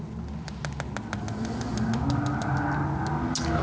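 Dry-erase marker on a whiteboard, a rapid series of light clicks and taps as short marks are written. A faint drawn-out voice sounds in the second half.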